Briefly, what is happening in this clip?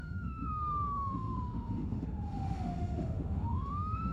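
A siren wailing slowly.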